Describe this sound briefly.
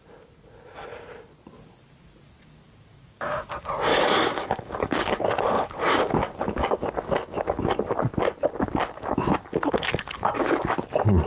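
Close-miked mukbang eating: a man slurping big mouthfuls of black bean sauce noodles and chewing them with wet smacks and clicks.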